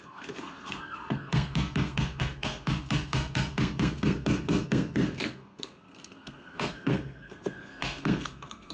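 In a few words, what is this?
hammer and chisel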